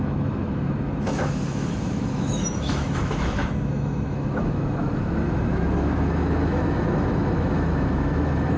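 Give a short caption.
Inside a city bus: the engine idles at a stop.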